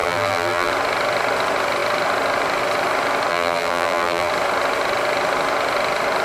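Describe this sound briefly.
Milling machine spindle running a 3/8-inch two-flute end mill, a steady whine with no cutting yet: the cutter is being crept down toward the work surface to touch off and set Z zero.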